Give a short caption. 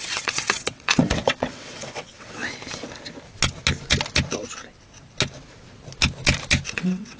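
A thin metal pick tapping and scraping at damp rock around embedded agate stones, in bursts of quick, sharp clicking taps with short pauses between them.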